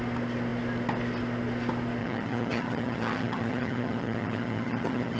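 Tennis ball struck by rackets during a doubles rally: a few sharp pops at uneven spacing, the loudest about half a second in, over a steady low hum.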